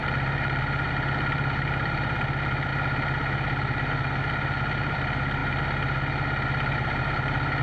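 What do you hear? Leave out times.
Piper PA-12 Super Cruiser's engine and propeller droning steadily in flight, heard from inside the cockpit.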